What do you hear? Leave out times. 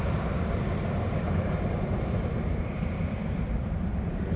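Airbus A350-941's Rolls-Royce Trent XWB turbofan engines running loud and steady: a deep jet rumble with a broad rushing hiss above it.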